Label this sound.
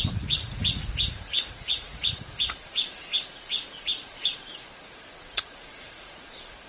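bird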